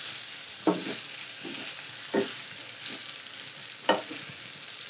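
Cut potatoes and long beans sizzling in a frying pan as they are stirred with a spatula; three distinct spatula strokes stand out over a steady sizzle.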